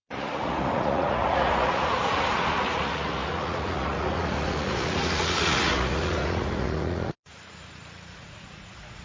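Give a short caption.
Motor vehicle engine running steadily with wind and road noise, heard from on board while moving.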